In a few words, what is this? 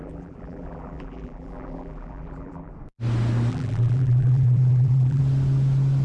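boat motor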